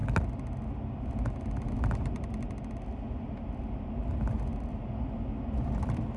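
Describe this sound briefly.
Steady low rumble of engine and road noise inside a car's cabin, with a few light clicks and knocks.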